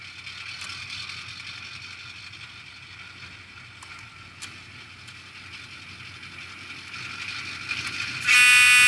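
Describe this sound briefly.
LokSound 5 sound decoder playing an EMD 16-567BC diesel sound project through its speaker.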